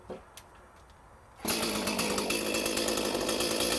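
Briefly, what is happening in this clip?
Echo CS-310 two-stroke chainsaw engine: a few light clicks.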